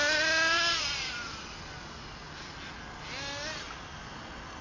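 HPI Rush Evo nitro RC truggy's small two-stroke glow engine at full throttle, its pitch rising for about a second as the truck speeds away, then fading into the distance. A brief, fainter rev comes from it about three and a half seconds in.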